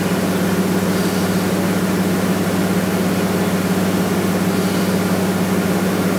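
Steady low mechanical hum with a light hiss, unchanging throughout.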